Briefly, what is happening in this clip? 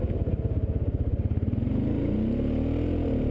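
Honda 500 ATV's single-cylinder four-stroke engine running as the quad is ridden, its note rising and falling again and again with the throttle.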